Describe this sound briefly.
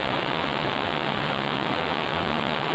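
Rain pouring down steadily onto garden plants and wet paving, an even, continuous hiss that neither builds nor eases.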